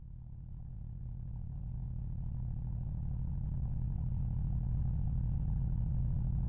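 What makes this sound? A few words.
engine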